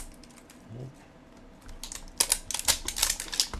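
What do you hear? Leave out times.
Light scattered clicks and taps as a dull knife works at a shrink-wrapped cardboard trading-card box.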